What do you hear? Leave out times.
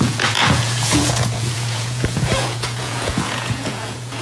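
Scattered knocks, scrapes and rustles of plastic storage bins and a suitcase being bumped and shifted.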